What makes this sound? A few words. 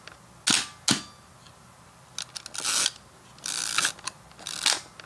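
camera shutter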